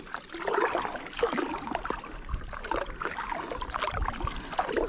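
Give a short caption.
Water splashing and trickling around a kayak being paddled on a river, in many small, irregular splashes.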